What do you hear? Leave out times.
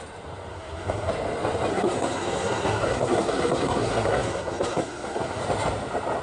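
Shinano Railway SR1-series electric train (set S203) running past, its wheels clicking over the rail joints.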